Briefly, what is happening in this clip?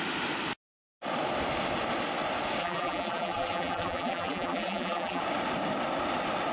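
Muddy flash-flood water rushing through a canyon river channel, a loud, steady, unbroken rush of turbulent water.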